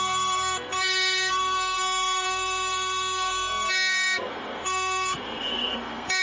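Locomotive air horn sounding a sequence of blasts: a short one, a long one held for about three and a half seconds, another short one, then a fourth starting near the end. Each blast is loud and steady, several tones together, starting and stopping cleanly.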